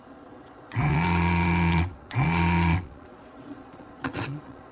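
A small electric motor buzzing in two short bursts, the first about a second long and the second shorter, with a pause between them and a couple of light clicks after.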